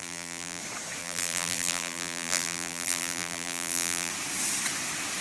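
Floodwater flowing over a road and through grass, a steady rushing of water with a strong current.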